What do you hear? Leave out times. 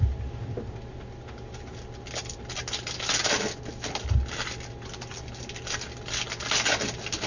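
Trading-card pack wrappers being torn open and crinkled while the cards are handled, in irregular crackles and rips, with a few brief low thumps.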